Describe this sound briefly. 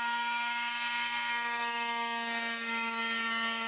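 Electric power sander running steadily against wooden toy-train track pieces, a constant hum whose pitch dips slightly now and then as it is worked along the wood.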